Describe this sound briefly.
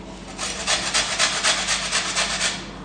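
Lemon rind being grated on a metal box grater for zest.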